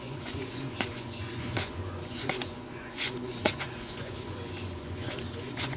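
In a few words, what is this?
trading cards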